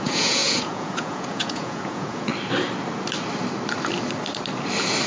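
Small plastic clicks and light scrapes as a syringe tip is worked into the neck of a plastic e-liquid dropper bottle to draw up thick juice, with a short hiss about half a second in.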